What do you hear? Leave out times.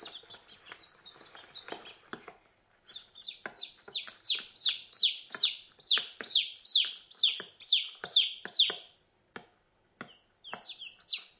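Day-old chicken chicks peeping.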